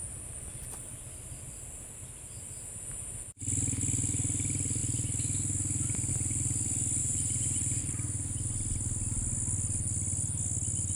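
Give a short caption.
Steady, high-pitched chorus of insects chirring continuously, over a steady low hum.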